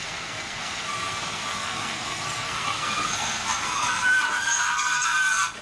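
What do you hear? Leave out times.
EU07 electric locomotive passing close at low speed, its wheels rumbling on the rails.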